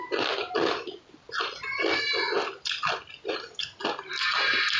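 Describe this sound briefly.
Close-up chewing of a crisp chocolate Florentine lace cookie.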